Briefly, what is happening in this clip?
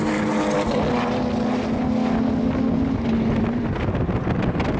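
Racing car engines coming through a corner one car after another, each accelerating out of it with stepwise rises in pitch as it shifts up through the gears, the sound swelling and fading as each car passes.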